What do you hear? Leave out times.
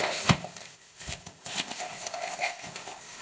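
Packing tape on a cardboard shipping box being slit and ripped open.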